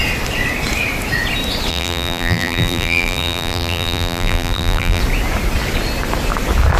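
Small birds chirping with short, high calls through the first half, over a faint outdoor background. Near the end a louder low rumble with a run of knocks comes in.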